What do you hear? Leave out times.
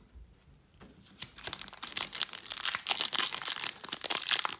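Shiny plastic wrapper of a 2019-20 Donruss Optic Basketball hobby pack being crinkled and torn open by hand.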